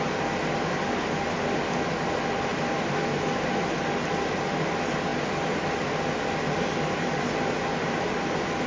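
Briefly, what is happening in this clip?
Steady mechanical hum with a few fixed tones, like a room fan or air conditioner running, holding an even level throughout, with a couple of faint clicks.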